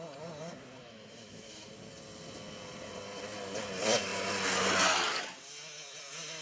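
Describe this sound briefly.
Kawasaki KX250 two-stroke dirt bike engine revving hard and letting off over and over as the bike accelerates, shifts and jumps, its pitch sweeping up and down.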